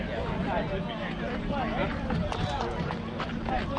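Indistinct chatter of several people talking at once in the background, with a few light clicks.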